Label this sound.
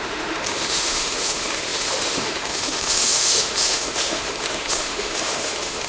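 pouring liquid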